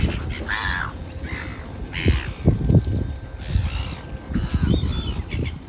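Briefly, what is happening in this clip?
Gulls in a flock squawking.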